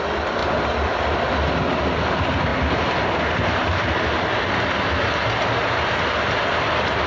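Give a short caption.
OO gauge model train running along the track.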